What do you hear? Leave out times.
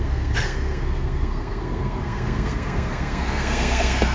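Car engine and road rumble heard from inside the cabin while driving slowly, steady and low.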